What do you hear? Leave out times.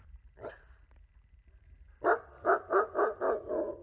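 Wolf barking: a few scattered barks.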